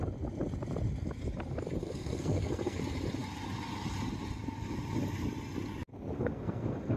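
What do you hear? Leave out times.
Kubota DC-70 rice combine harvester running steadily as it cuts and threshes rice.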